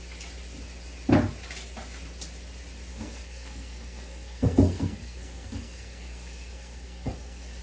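Steady low hum of an aquarium air pump running sponge filters, with a faint hiss of bubbling. Several dull knocks: one about a second in, a double knock around the middle, and lighter ones later.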